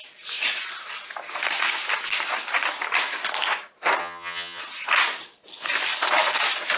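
Sheets of paper being leafed through and shuffled, rustling with scattered sharp crackles and a brief pause about four seconds in.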